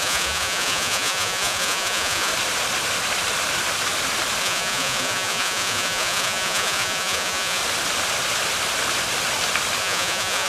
Auditorium, Lyon, France - Fountain - Fontaine
Tech Note : Sony PCM-M10 internal microphones.